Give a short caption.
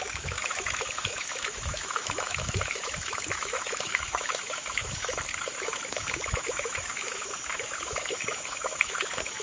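Outdoor pasture ambience: a steady high-pitched buzz over a dense crackling, trickling noise, with irregular low rumbles of wind on the microphone.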